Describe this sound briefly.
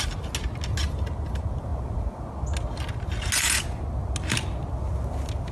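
Muzzle-loading an 1853 Enfield rifle musket: the steel ramrod clinking and scraping in the barrel as it is worked and drawn out, with scattered metallic clicks and rattles from the rifle.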